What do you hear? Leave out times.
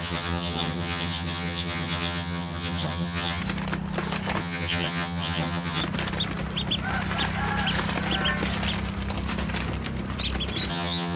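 A brood of Muscovy ducklings peeping constantly, many short high calls overlapping.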